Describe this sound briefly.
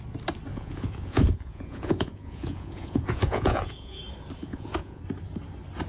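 Small scissors cutting through the tape along the seams of a cardboard carton, in irregular clicks and snips, with knocks and scrapes of the cardboard being handled.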